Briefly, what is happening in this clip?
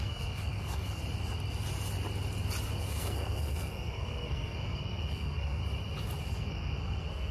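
A steady, high-pitched chorus of crickets over a low rumble on the microphone.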